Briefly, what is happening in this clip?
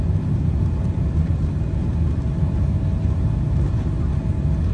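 Boeing 777-300ER heard from inside the cabin: its GE90 jet engines run at high thrust with a steady whine over a loud, continuous low rumble as the airliner rolls down the runway for takeoff.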